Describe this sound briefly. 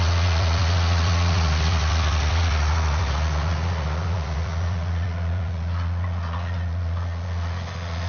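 International 1566 tractor's turbocharged six-cylinder diesel running steadily under load as it pulls a roller mulcher past.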